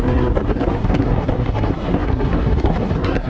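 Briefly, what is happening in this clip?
Wind rushing over the microphone of a moving vehicle, with its steady road and engine noise underneath.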